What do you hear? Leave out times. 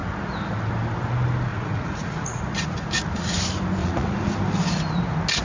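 Steel shovel blade being driven into dry, clumpy clay soil to dig a planting hole, giving several sharp scraping strikes.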